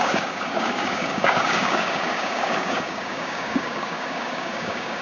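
Shallow river water running steadily over stones, with a single light knock about one and a half seconds in.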